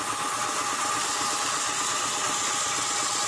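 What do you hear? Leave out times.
Band saw running steadily, its blade cutting through thick wooden blanks as curved chair legs are sawn out. A constant motor hum sits under a higher sawing hiss that grows and fades in long stretches as the wood is fed through.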